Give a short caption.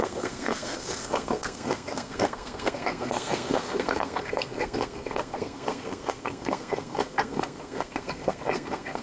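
Close-miked chewing of a mouthful of cold sliced pork trotters.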